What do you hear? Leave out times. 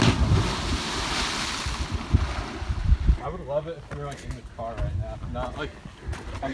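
Two cliff jumpers hitting the water far below.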